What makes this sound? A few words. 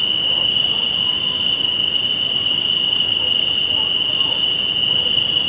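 cricket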